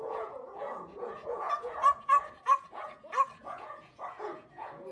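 Small dogs barking in a rapid run of short, high yips, several a second, with four louder sharp barks from about two to three and a half seconds in.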